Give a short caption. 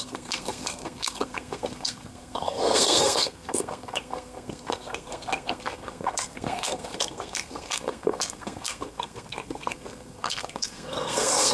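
Close-miked eating: wet chewing and biting of a spicy-oil-soaked octopus and seafood skewers, many small sticky mouth clicks with a few louder bites or slurps.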